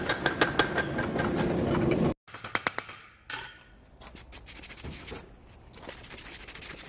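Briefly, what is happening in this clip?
Hand hammer striking a red-hot padlock Damascus knife blade on a steel anvil.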